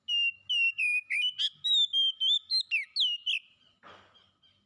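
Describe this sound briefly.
Oriental magpie-robin singing.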